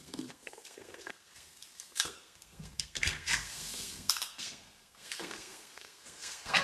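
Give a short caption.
Scattered handling clicks and knocks.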